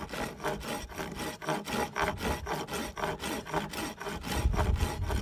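A reciprocating-saw blade used as a hand saw, cutting through dry Osage orange wood in a steady run of short, even back-and-forth strokes. A brief low rumble comes near the end.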